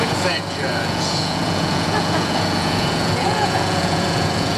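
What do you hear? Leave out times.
Campervan engine and road noise heard inside the cab while driving on an open road, a steady loud drone, with voices talking now and then over it.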